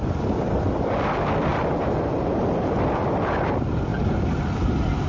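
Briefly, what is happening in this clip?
Wind buffeting the microphone of a moving motorcycle, a steady heavy rumble with road noise underneath.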